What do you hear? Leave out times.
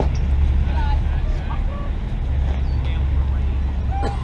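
Ballfield ambience: a constant low rumble, like wind on the microphone, under scattered distant voices of players and spectators.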